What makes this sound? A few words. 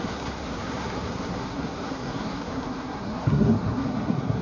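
truck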